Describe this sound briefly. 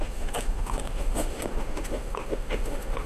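Close-miked eating: a person biting into and chewing a glazed roast chicken drumstick, with many short sharp clicks throughout.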